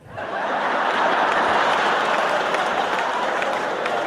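A large audience laughing and applauding, swelling up about half a second in after a punchline and holding steady.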